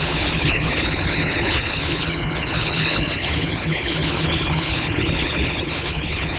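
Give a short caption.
Automotive spray gun spraying clearcoat onto a car fender: a steady hiss of atomising air and paint.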